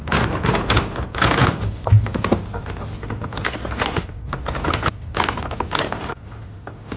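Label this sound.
grocery unpacking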